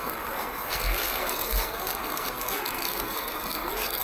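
Steady faint rush of flowing river water, with two brief low thumps about a second in and just before the two-second mark.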